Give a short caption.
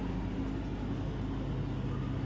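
Street ambience: a steady low hum of engine or traffic noise.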